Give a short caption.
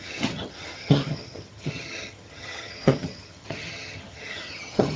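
Plastic mixing jugs and a wooden-boxed soap loaf mold being moved about and set down on a tabletop: scattered knocks and clunks.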